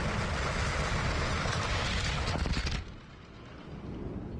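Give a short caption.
Battery-powered Lego City train running on plastic track.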